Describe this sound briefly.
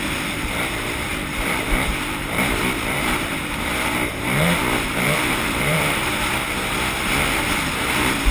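Off-road motorcycle engine running and revving.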